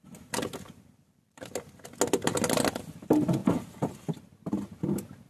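Fishing gear handled in a boat: scattered clicks and rustles, with a denser spell of clatter and one sharp knock about three and a half seconds in.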